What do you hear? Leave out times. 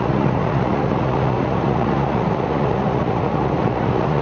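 The Ilyushin Il-14's Shvetsov ASh-82T fourteen-cylinder radial engine running steadily during a ground run-up, its cowlings removed.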